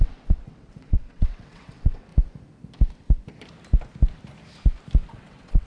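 A slow, steady heartbeat: low double thumps, lub-dub, about one pair a second.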